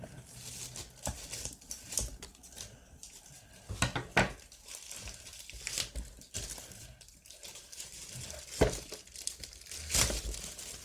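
Plastic packaging crinkling and crackling as it is handled and pulled open by hand, in irregular bursts with a few sharp, louder crackles.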